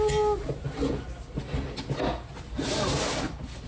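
Objects handled on a wooden desk: a hummed voice trails off at the start, then a single sharp tap about two seconds in and a short rustle of paper a second later.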